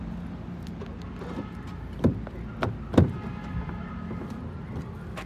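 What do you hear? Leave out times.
Car doors of a Daewoo Lacetti SE being handled and opened: a series of sharp clicks and knocks from the door handles and latches.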